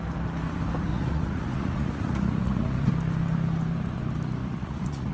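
Street noise with a motor vehicle engine running steadily, a low hum that grows slightly louder mid-way and eases off again.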